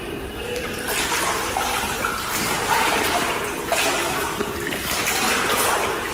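Pool water sloshing and lapping as a swimmer in a heavy leather suit paddles and floats on his back, in soft irregular swells with the odd small splash.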